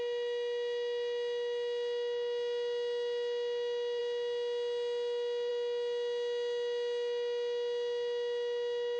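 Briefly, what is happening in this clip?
Motor-driven fire siren winding up.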